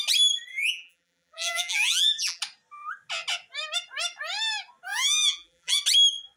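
Rose-ringed parakeets calling: a quick string of high, whistled notes that rise and fall, some arched and some sweeping upward, in short runs with brief pauses between.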